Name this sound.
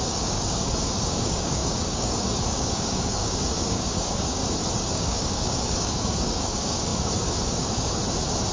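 white noise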